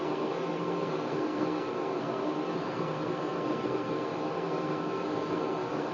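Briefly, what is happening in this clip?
Steady mechanical whir: an even hiss with a hum of several constant tones, unchanging.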